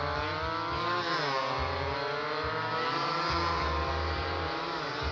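Racing motorcycle engines revving hard as the bikes run through a street bend, their pitch rising and falling repeatedly as the riders work the throttle.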